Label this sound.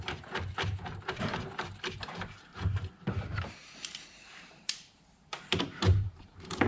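hand tools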